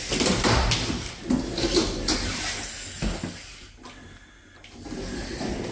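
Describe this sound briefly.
A closet door being opened and handled.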